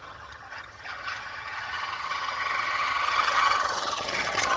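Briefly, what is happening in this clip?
A 3D-printed RC car's 4370 kV brushless motor whining, with tyre noise on asphalt.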